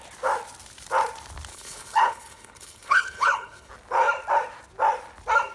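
West Siberian laika barking over and over: about a dozen short barks at an uneven pace, some in quick pairs.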